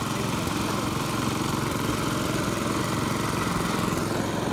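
Small engine running steadily, driving a sugarcane juice crusher with a large flywheel.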